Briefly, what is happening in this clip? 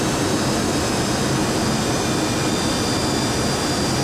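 Steady flight-deck noise of a Boeing 737-200 on approach: a constant rush of air with a thin, high engine whine from its Pratt & Whitney JT8D-17A turbofans over a low hum.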